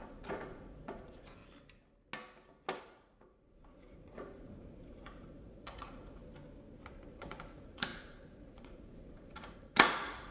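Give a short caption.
Light clicks and taps of hard plastic parts being handled: a cable being pressed into the channels of a Dyson docking station's plastic back plate and the dock pieces being fitted together.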